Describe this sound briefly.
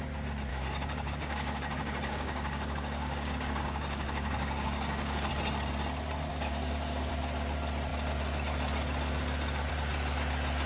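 Diesel engine of a Komatsu D21A-8 crawler dozer running steadily as the machine travels, growing louder as it comes close.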